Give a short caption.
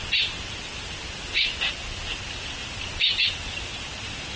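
Juvenile pileated woodpecker giving short, hoarse begging calls to be fed by its parent.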